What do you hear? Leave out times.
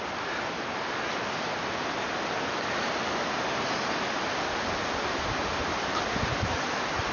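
Steady rushing noise of wind over a handheld camera's microphone during a walk.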